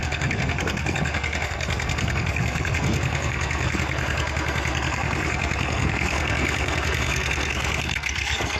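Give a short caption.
Massey Ferguson 35 tractor's diesel engine running steadily under load while pulling a tillage implement through the soil.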